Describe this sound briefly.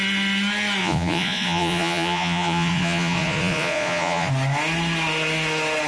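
Stihl MS 661 two-stroke chainsaw running at high revs while cutting into a cork oak stump.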